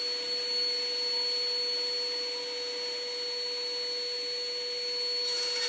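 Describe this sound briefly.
Metabo BAS 261 Precision bandsaw, an induction-motor machine, running with a steady hum and whine while resawing a 2x4 with its factory blade.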